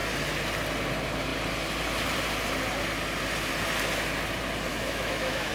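Engine of an amphibious backhoe dredger running steadily as it moves across shallow water, heard over a steady wash of wind and water.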